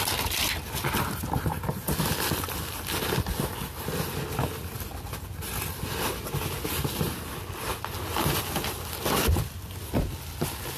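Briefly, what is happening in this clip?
Tape being peeled and torn off a cardboard box, with scattered crackles.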